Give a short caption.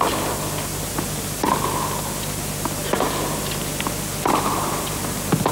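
Tennis rally.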